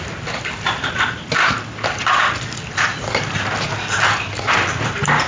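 Close-miked eating sounds: a hand squishing rice soaked in thin ridge gourd curry on a steel plate, with chewing and lip smacks in irregular wet squelches. Near the end, a louder burst comes as a handful goes into the mouth.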